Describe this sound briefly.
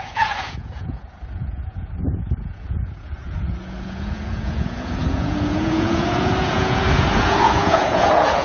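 SUV engine running and revving, its pitch rising as it speeds up and turns on pavement, with hard wind noise on the microphone.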